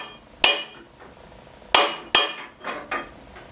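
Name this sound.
hammer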